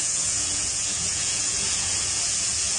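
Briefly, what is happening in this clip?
Shrimp sizzling in a pan of bubbling liquid: a steady hiss that drops quieter in two steps.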